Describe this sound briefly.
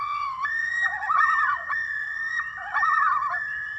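Common loons calling.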